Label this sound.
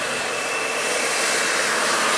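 bus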